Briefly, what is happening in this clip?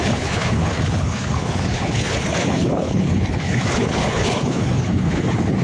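Small waves breaking and washing up a coarse-sand beach.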